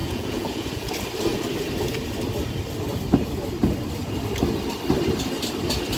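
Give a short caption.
NMBS double-deck passenger coaches rolling past along the platform: a steady wheel-on-rail rumble with irregular clicks and knocks from the wheels over the rail joints, growing slightly louder.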